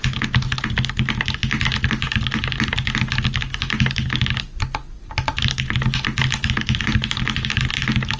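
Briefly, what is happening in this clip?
Continuous typing on a custom LSJ Ares mechanical keyboard with Gateron Ink switches lubed with Krytox 205g0, a carbon fibre half plate, GMK Camping keycaps and a 1 mm neoprene sheet inside to dampen the sound. The keystrokes come in a steady stream.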